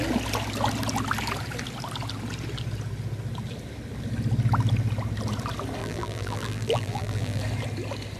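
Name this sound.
lake waves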